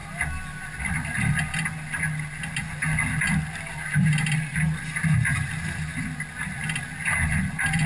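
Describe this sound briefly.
Water slapping and knocking against the hull of an aluminum fishing boat, in irregular bumps and splashes.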